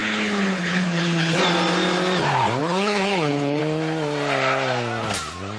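Peugeot 106 rally car's engine revving hard on a stage, the revs dropping sharply and climbing back twice, with tyres squealing through the bend. A brief sharp noise comes about five seconds in.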